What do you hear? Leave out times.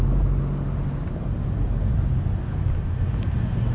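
Street traffic.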